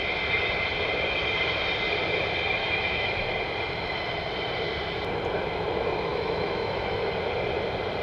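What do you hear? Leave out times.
F-15 jet engines running on the ground, a steady jet noise with a constant high-pitched turbine whine.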